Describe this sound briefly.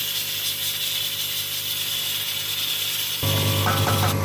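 Kitchen sounds over a steady hum, with a couple of sharp clicks.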